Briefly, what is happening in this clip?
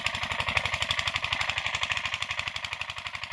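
Single-cylinder 8 hp diesel engine driving an irrigation water pump, running steadily with a fast, even knocking beat.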